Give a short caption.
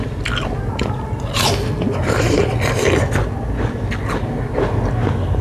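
Close-miked crisp raw apple being bitten and chewed: crunchy bites come in a few bursts, with quieter chewing between them.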